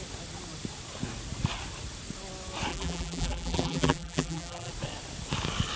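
Low steady rumble inside a slow-moving car's cabin, with short non-word vocal sounds and a few sharp knocks about halfway through.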